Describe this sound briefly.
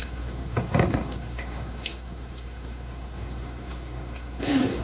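Close-up eating sounds of chewy tteokbokki rice cakes in sauce being chewed: irregular wet smacks and mouth clicks, with a spoon now and then clinking against a ceramic plate.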